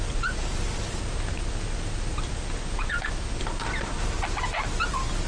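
Budgies (parakeets) giving soft, short chirps while preening each other, a few scattered at first, then a quick flurry of chirps mixed with a few sharp clicks in the second half.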